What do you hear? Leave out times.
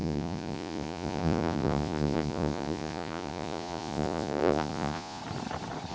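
Gusty wind buffeting the microphone, rising and falling.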